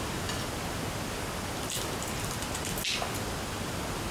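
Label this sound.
peppercorns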